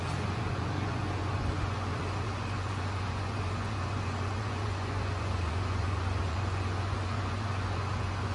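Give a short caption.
Steady low mechanical hum with a rushing noise underneath, unchanging throughout.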